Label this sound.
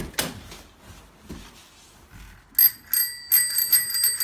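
bicycle bell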